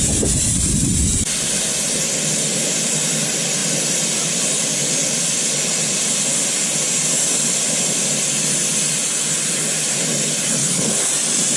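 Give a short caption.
Brazing torch with a rosebud heating tip burning with a steady hiss as it heats copper refrigerant line joints.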